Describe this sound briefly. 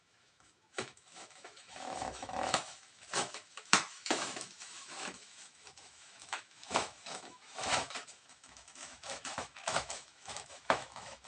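Scissors snipping and cutting through a parcel's black plastic wrapping and packing tape, the plastic crackling and tearing in irregular snaps.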